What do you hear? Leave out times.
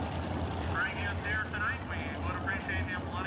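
Modified race cars' engines running steadily as they circle a dirt track, with a voice talking over them that is too unclear to make out.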